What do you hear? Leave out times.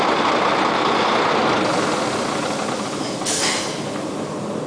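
Volvo FH truck's diesel engine idling.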